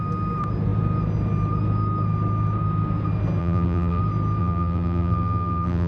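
Flatbed tow truck's engine running steadily while its winch gives a high, steady whine. The whine cuts off suddenly near the end.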